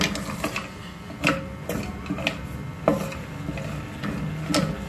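Wooden spatula stirring chopped almonds in ghee in a stainless steel pot, with a few irregular light knocks and scrapes of wood on metal as the nuts are roasted over low to medium heat.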